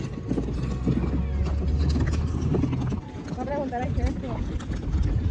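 Plastic wheels of a rolling cooler rattling and rumbling over cobblestones, a dense low rumble full of small clacks, which drops off about two and a half seconds in as the cooler reaches smooth concrete. Faint voices follow.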